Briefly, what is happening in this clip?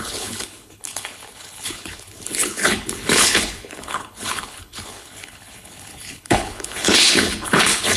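A large mass of glossy slime being squeezed, folded and pressed by hand, giving wet squelches with irregular sharp clicks and pops.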